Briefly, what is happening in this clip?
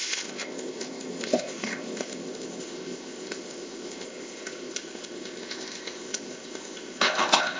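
Sliced red onion and green chilli sizzling in oil in a cast-iron skillet, a steady hiss, with a wooden spatula stirring them and clicking against the pan now and then.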